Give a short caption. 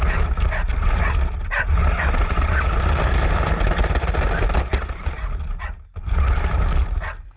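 A dog barking and growling repeatedly at close range, over the rumble of a small RC car driving over rough asphalt. The rumble stops and starts several times as the car halts and moves off again.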